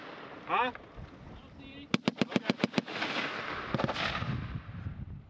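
A belt-fed machine gun firing one short burst of about seven rounds in under a second, about two seconds in. The shots are followed by a rolling echo and noisy crackle.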